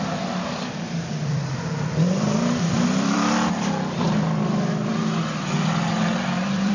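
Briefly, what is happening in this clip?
Drift trucks' engines revving up and down again and again, with the hiss and squeal of spinning tyres sliding on tarmac.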